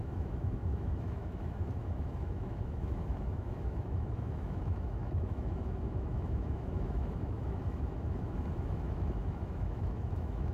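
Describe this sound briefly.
Steady low rumble of a car travelling at highway speed, heard from inside the cabin: road and engine noise.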